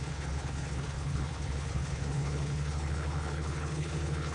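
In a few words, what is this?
car engine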